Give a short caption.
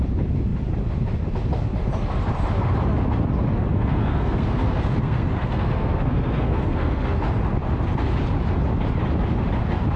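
Passenger train running at speed, heard from on board as it crosses a river bridge: a loud, steady rumble of wheels on the rails with faint clatter.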